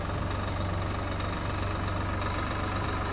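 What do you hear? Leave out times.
Diesel tractor engine running steadily, heard close up from the driver's seat, with a constant low hum.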